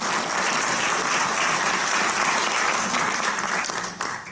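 Audience applauding steadily to greet a speaker just introduced, dying away near the end.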